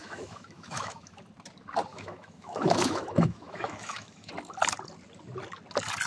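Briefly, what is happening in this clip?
Sea water splashing and lapping against the side of a small outrigger fishing boat as a hooked fish is lifted from the water and handled, in irregular noisy bursts.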